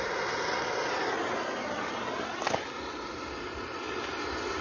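Handheld gas blowtorch burning with a steady hiss, with one sharp click a little past halfway.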